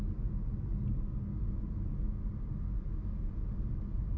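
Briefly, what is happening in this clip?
Steady low road and tyre rumble of a 2024 Renault Symbioz E-Tech Full Hybrid being driven.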